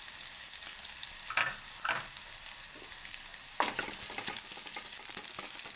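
Sliced shallots and dried red chillies sizzling in hot oil in a nonstick pan, a steady frying hiss. A few short scraping strokes, about 1.5, 2 and 3.5 seconds in, as a wooden spatula stirs them.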